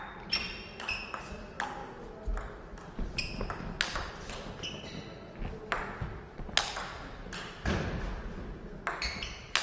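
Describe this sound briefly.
Table tennis ball being played: sharp clicks of the ball off the bats and ringing pings as it bounces on the table. A few scattered hits come first.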